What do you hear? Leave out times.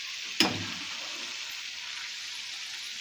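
Peanuts frying in hot oil in a pan, a steady sizzle. A few knocks of a metal skimmer against the pan.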